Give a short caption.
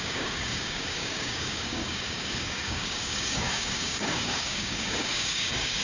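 Passenger coaches of a train rolling slowly past along a platform, their wheels thumping over the rail joints at irregular intervals.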